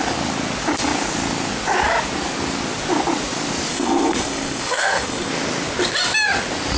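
Black kitten making a series of short, high-pitched mews, about six of them a second or so apart, while being petted.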